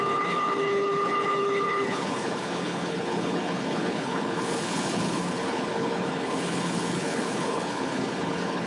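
São Paulo Metro Line 1 train at the platform: a loud steady warning tone with overtones sounds for about two and a half seconds, typical of the door-closing signal. It then gives way to the steady running hum of the train moving off, with brief rushes of hiss.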